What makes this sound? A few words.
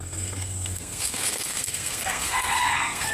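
rooster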